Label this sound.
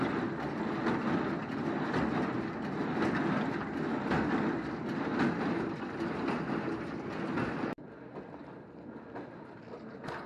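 hay baler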